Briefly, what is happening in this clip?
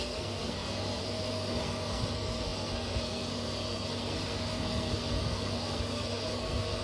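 Caterpillar 303 mini excavator's diesel engine idling steadily.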